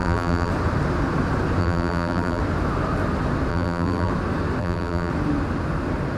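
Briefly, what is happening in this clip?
MR-73 rubber-tyred metro train running through a tunnel, heard from inside the car.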